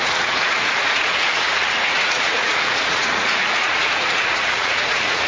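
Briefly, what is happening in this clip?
Audience applauding.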